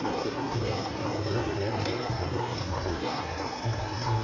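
Crickets chirping steadily in a continuous high trill, over a low steady hum.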